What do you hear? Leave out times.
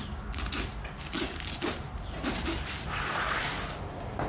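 A knife filleting a sheepshead on a cutting table: irregular short, sharp crunching clicks and scrapes as the blade works through the fish's scaly skin and along its ribs.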